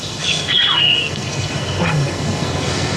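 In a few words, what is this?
animal call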